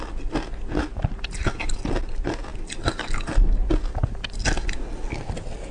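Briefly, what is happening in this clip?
Soft powdery ice being bitten and chewed close to a lapel microphone: a dense, continuous run of crisp crunches and crackles.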